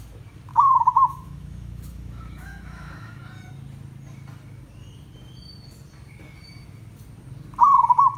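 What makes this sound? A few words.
dove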